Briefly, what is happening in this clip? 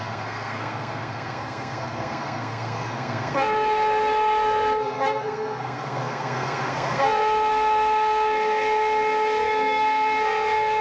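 WDG4D (EMD GT46ACe) diesel locomotive approaching with a passenger train, its engine rumble slowly growing louder, with a few short crow caws.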